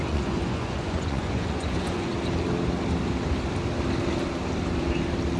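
A steady rush of wind and rippling lake water at the shore, with a faint steady low hum underneath and a few light ticks.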